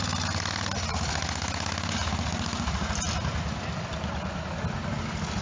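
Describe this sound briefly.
Trials motorcycle engines revving on a steep dirt climb, the engine note rising and falling as the throttle is opened and eased, with more than one bike heard in turn.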